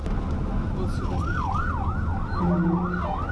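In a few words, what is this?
siren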